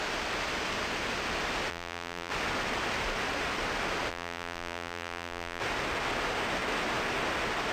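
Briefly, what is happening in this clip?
Steady, even hiss with no separate sounds standing out of it.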